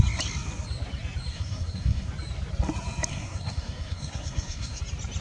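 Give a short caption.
Outdoor ambience.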